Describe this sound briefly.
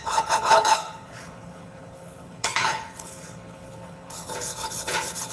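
Steel wire brush scrubbing slag off a 7018 stick-weld cap on steel plate: rapid strokes in spells.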